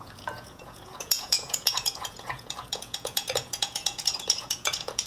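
A spoon stirring slime in a glass bowl, clinking and scraping against the glass. The clinks are rapid and irregular and begin about a second in.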